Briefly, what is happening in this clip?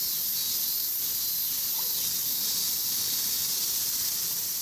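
A steady, high-pitched hiss with no breaks.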